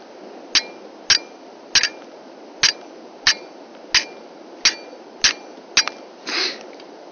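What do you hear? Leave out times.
Flint and steel strikes: the steel blade of a folding saw hitting a hand-held flint rock to throw sparks onto char cloth.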